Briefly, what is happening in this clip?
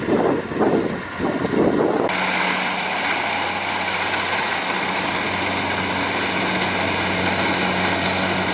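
Kubota DC70 rice combine harvester's diesel engine running under load while it cuts and threshes rice, with a steady machine drone and a rough, knocking clatter.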